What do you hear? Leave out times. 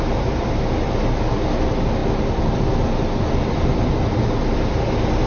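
Semi truck's diesel engine and tyre-and-road noise heard inside the cab while cruising on the highway, a steady drone.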